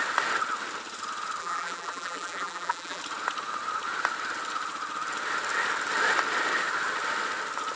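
Off-road motorcycle engine running under way over rough grassland, heard from the rider's own bike, with scattered short clicks and knocks.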